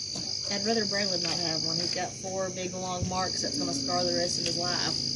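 Crickets trilling steadily on two high pitches; the lower trill stops for about a second in the middle, then comes back. Quiet voices talk underneath.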